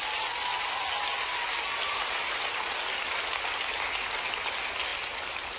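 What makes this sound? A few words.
audience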